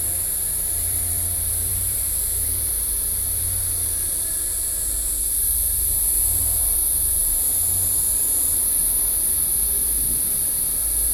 獅頭山公園, Jinshan District, New Taipei City - Cicadas cry
Cicadas cry, Mower noise
Sony PCM D50+ Soundman OKM II
Jinshan District, New Taipei City, Taiwan, 11 July 2012, ~09:00